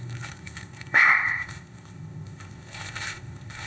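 A dog barks once, short and loud, about a second in, over faint rustling of tissue paper being handled.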